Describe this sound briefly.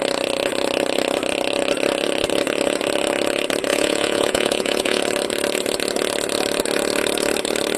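An engine running steadily.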